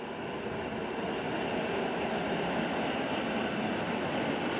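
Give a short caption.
Single Koleje Mazowieckie EN57AKM electric multiple unit running into the platform and passing close by.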